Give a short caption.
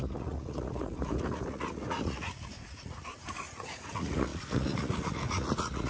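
A large XL bully dog panting heavily close to the microphone.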